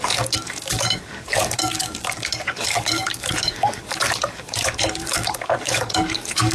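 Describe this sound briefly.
Clear slime being pressed and kneaded by hand in a glass bowl.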